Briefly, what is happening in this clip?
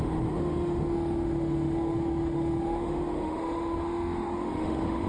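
Suzuki DR-Z400E's single-cylinder four-stroke engine heard from on board while riding, its pitch climbing and dropping again and again as the throttle opens and closes.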